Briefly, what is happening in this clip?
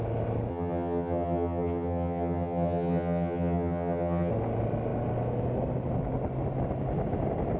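Honda CB650F's inline-four engine running on the road, its note rising and falling with the throttle through the bends, over steady wind rush on the microphone.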